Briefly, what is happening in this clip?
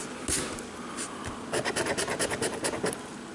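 A coin edge scratching the scratch-off coating of a paper lottery ticket in quick strokes.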